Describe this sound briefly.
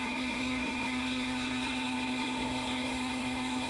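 Electric woodworking power tool running steadily at full speed, one even motor note with several overtones.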